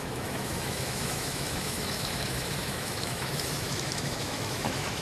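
Battered chicken pieces deep-frying in 170 °C oil in a countertop deep fryer: the oil sizzles and crackles steadily around the freshly dropped pieces, with a low steady hum underneath.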